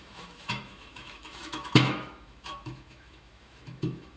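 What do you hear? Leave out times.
A capped plastic pipe handled and set upright inside a steel cylinder sawdust stove: a series of irregular knocks and clanks against the metal drum with some scraping.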